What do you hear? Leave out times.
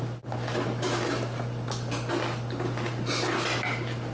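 Hands handling small tools and parts at a table: scattered light clicks and taps with short rustles of a paper towel.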